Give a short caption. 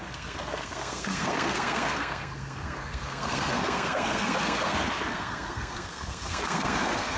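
Shallow sea waves washing in over wet sand and draining back.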